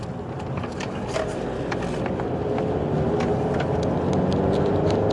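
Car engine and tyre noise heard from inside the cabin while driving. The engine note rises gradually through the second half as the car speeds up, with scattered light clicks and ticks over it.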